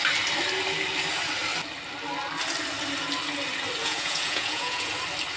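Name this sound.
deep frying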